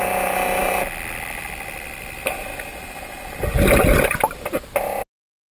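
Small electric propeller motors of a homemade ROV running with a steady whine, stopping about half a second in. About three seconds in comes a loud rumbling burst of noise with a few clicks, and the sound cuts off suddenly near the end.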